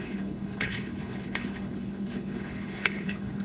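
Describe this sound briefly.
A few faint, light clicks of a metal spoon against a pan and a serving spoon as sautéed vegetables are spooned onto taco shells, over a steady low hum.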